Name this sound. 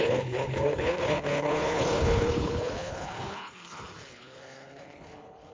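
race car engine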